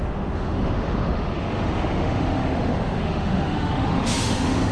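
Street traffic with a vehicle engine running loud and close, a steady low rumble, and a sharp hiss lasting about a second near the end.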